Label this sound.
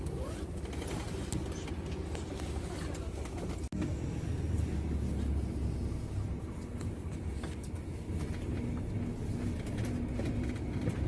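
bus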